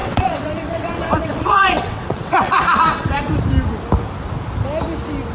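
Boys shouting to each other, with a few sharp thuds of a football being kicked.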